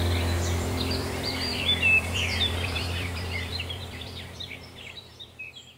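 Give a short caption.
Birdsong: many short chirps over a low steady drone.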